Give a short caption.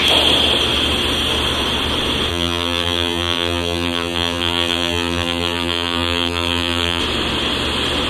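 TIG welding arc buzzing steadily with a high-pitched whine while a tack weld is laid.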